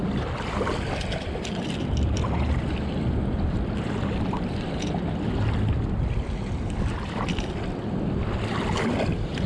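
Wind rumbling on the microphone, with scattered small clicks and scrapes as fishing pliers work a lure free from a snook's jaw.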